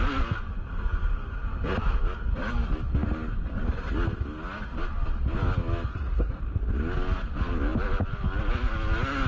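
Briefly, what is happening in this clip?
Yamaha two-stroke dirt bike engine revving up and down hard and unevenly as the bike is ridden on a trail, with frequent sharp knocks and clatter.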